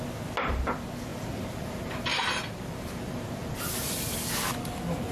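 Restaurant kitchen noise: two quick clinks of dishes about half a second in and a short clatter midway, then a hiss lasting about a second near the end, over a steady low rumble.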